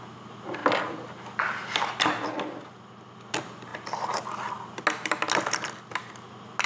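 Hollow plastic surprise-egg halves and a plastic toy box being handled on a table: irregular clicks, knocks and scrapes, with sharp knocks about half a second in and again near the middle.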